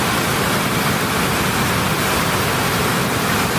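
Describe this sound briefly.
Brown floodwater pouring over a weir and rushing down a swollen river: a loud, steady roar of water.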